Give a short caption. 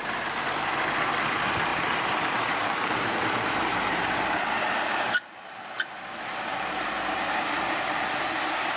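2000 International 4900 water truck with its engine running while water jets from its spray heads onto gravel: a steady rushing hiss of spray over the engine, broken a few times by short dips.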